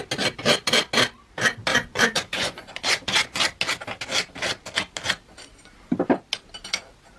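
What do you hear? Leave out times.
A bench grinder spins up and grinds a small steel part held against its wheel, with a steady motor hum under the grinding noise; the part is lifted off the wheel briefly a few times.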